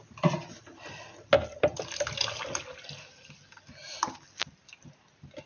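Rice ground in its soaking water being poured from a bowl into a metal pot of boiling milk: the liquid splashes and drips, with a few sharp knocks scattered through.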